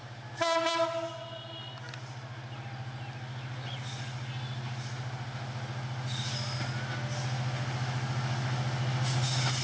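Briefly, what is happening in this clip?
EMD diesel-electric locomotive approaching, its engine drone growing steadily louder.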